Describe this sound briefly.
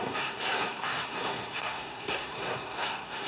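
Light clinks and knocks of a glass jar and its lid on a workbench.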